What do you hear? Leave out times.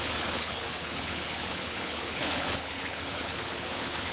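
Heavy rain pouring down in a steady hiss.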